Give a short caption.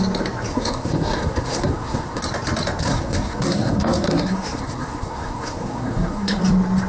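Cotton bud scratching and rubbing old grease off the small metal gear wheel inside an Amiga A500 floppy disk drive.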